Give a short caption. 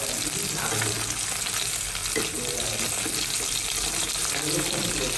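Small whole fish sizzling in hot oil in a pan, with a steady fine crackle. Metal tongs click and scrape against the pan a few times as the fish are moved and turned.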